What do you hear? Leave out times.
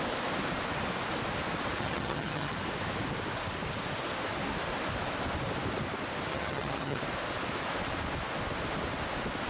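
Creek swollen with muddy floodwater after heavy rain, making a loud, steady rush of water.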